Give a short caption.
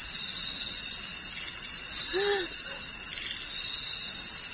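A steady, high-pitched chorus of night crickets trilling without a break.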